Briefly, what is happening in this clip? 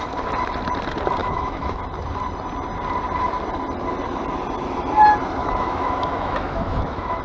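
Mountain bike ridden over a rough, frosty dirt trail: continuous rattle and rumble from the tyres and frame, with a steady high-pitched whine underneath.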